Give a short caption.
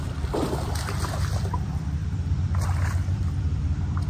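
Water splashing and sloshing in short bursts as a hooked bass is brought in, over a steady low hum.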